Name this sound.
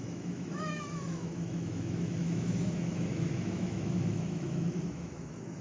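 cat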